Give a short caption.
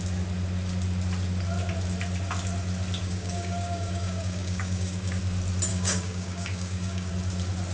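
Battered pasta skewers deep-frying in hot oil in a kadai: a steady sizzle full of small crackles and pops, with a few sharp clicks.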